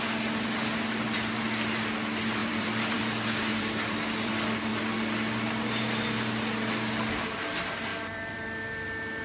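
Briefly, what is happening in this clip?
Automatic horizontal hydraulic waste-paper baler running: a steady machine hum with several held tones over dense mechanical noise.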